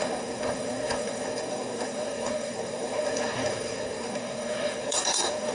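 Metal clicks and clinks of a wrench on the T-bolts clamping a rotary table to a milling machine table, a few sharp ones about five seconds in, over a steady electrical hum.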